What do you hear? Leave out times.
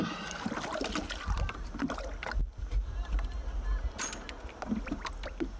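Water splashing and sloshing around a snorkeller at a yacht's stern swim platform as he ducks under, with several sharp knocks.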